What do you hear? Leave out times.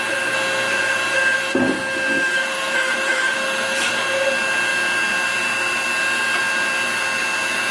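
Steady electric-motor drone with a fixed whine, unchanging throughout.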